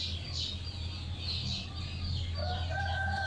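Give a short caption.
Small birds chirping rapidly and continually.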